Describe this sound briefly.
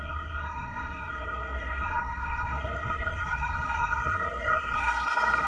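Two-tone emergency vehicle sirens alternating between two pitches, growing steadily louder as they approach.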